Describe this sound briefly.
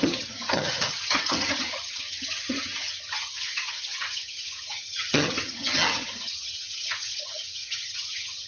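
Kitchen tap running into a sink while stainless-steel dishes are washed and rinsed.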